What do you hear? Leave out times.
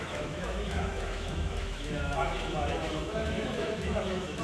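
Jump rope turning and slapping the rubber gym floor again and again, with the feet landing on each jump, over background voices.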